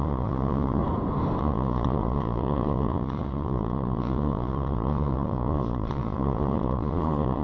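Wind buffeting the microphone: a loud, steady rumble, with breaking surf behind it.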